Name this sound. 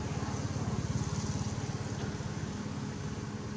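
background hum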